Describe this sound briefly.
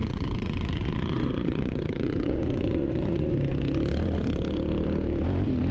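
A sport quad's engine being ridden hard, its pitch climbing and dropping again and again as it accelerates, shifts and backs off.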